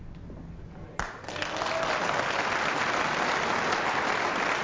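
Snooker audience applauding, breaking out suddenly about a second in after a short hush and carrying on steadily.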